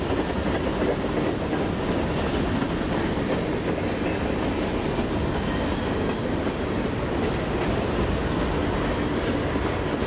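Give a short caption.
Freight train of covered hoppers and boxcars rolling past: a loud, steady rumble of steel wheels on rail with a running clickety-clack from the wheels.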